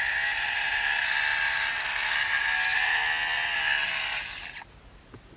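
Rotary electric shaver's motor running with a steady high whine on its newly fitted AAA rechargeable battery, a test run after the battery replacement, then switched off and stopping suddenly about four and a half seconds in.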